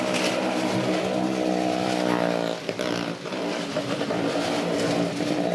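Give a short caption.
Motorcycle engine running hard as it circles the wooden wall of a well-of-death drum, its pitch rising and falling in waves with each lap.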